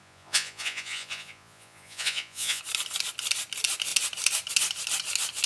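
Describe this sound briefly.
Garlic cloves being forced through a stainless steel grid mincer with a plastic pusher: a few light clicks as the cloves are loaded and the pusher is fitted.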